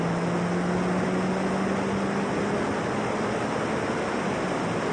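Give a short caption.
The 1.6-litre Ford Duratec four-cylinder engine of a Formula Silverstone single-seater, heard from the open cockpit under heavy wind rush.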